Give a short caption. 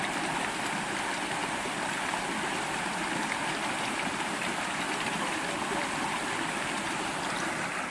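Small rocky forest river rushing over stones.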